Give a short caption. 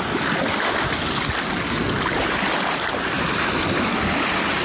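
Small waves washing up on a sandy beach.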